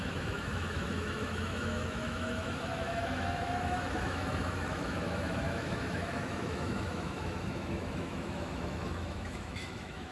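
E257 series 5500-subseries electric train running past: a steady rumble and rush of wheels on rails, with a faint rising whine about a third of the way in, easing off near the end as the last car goes by.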